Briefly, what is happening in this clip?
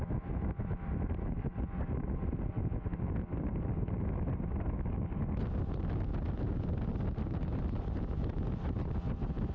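Small boat's motor running steadily at cruising speed, with a steady low hum, wind buffeting the microphone and water rushing past the hull.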